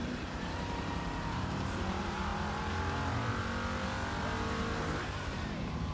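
Motorcycle engine on a rolling-road dynamometer in a full-throttle power run, its revs climbing steadily from about 2,300 to 6,000 rpm. The throttle is shut about five seconds in and the revs fall away.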